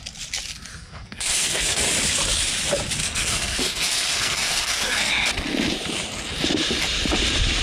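Food frying in hot oil: a sizzle starts suddenly about a second in and goes on with many sharp crackling pops.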